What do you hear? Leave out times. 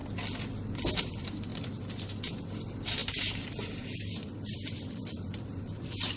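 A kitchen knife cutting through layers of unbaked, oiled phyllo pastry in a baking tray: crisp rustling and crackling crunches in short spurts, over a steady low hum.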